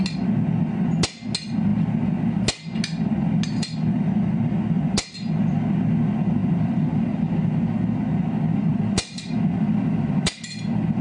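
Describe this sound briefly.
Hammer blows on the top die of a guillotine tool on an anvil, driving it into a red-hot steel bar.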